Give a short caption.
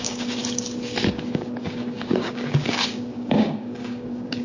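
Silicone spatula stirring and scraping a thick, crumbly oat mixture in a stainless steel mixing bowl, with irregular sharp knocks and scrapes against the metal.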